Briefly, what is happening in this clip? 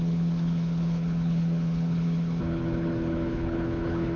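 Boat engine running steadily as the longboat motors upriver.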